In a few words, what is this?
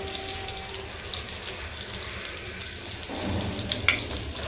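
frying pan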